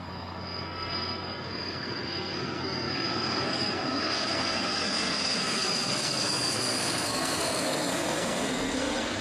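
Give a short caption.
Transall C-160D's twin turboprops on landing approach: a steady propeller drone under a high turbine whine, growing louder as the aircraft nears.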